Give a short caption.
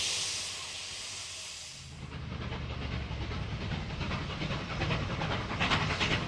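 NSW 59 class 2-8-2 steam locomotive 5910 standing with steam hissing from its cylinder drain cocks, with a few sharp knocks.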